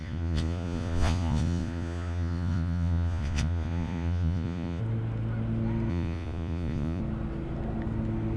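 A boat motor humming steadily at one pitch, with a few sharp clicks over it.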